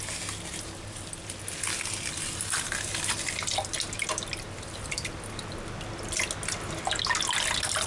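Water sloshing, splashing and dripping in a stainless steel pot as hands knead and pull apart a clump of still partly frozen chicken gizzards, in irregular bursts of small splashes that are busiest near the middle and again toward the end.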